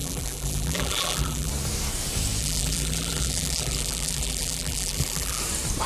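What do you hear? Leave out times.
Chopped onion sizzling in hot olive oil in a frying pan as it is scraped in off a metal bench scraper, with several scraping strokes and a few sharp clicks of metal on the pan.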